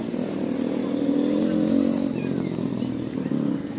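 A small engine running steadily, its pitch drifting a little up and back down.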